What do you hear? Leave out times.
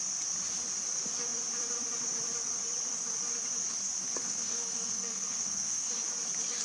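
Insects trilling in one steady, high-pitched drone.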